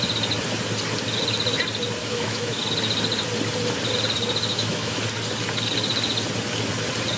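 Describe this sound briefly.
Outdoor waterhole ambience.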